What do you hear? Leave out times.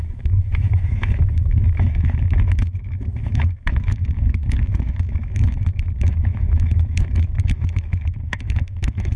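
A mountain bike runs down a forest singletrack. Heavy wind rumble buffets the camera's microphone, the tyres roll over dry leaf litter, and the chain and frame rattle with many sharp clicks over the bumps.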